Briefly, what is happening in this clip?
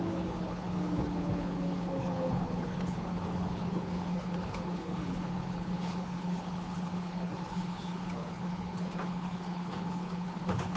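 Inside a tram.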